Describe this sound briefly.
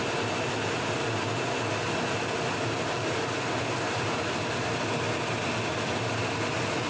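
Steady rushing noise of a running fan, loud and unbroken, with a faint hum in it.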